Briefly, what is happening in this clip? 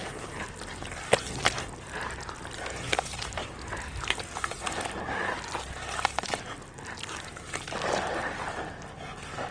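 Hands squeezing, crumbling and stirring red dirt in a basin of muddy water: wet squelching and sloshing.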